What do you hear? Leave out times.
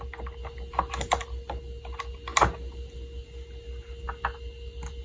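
Scattered light clicks and taps of the handle parts and a screw on a Brother KH-890 knitting machine carriage being fitted by hand.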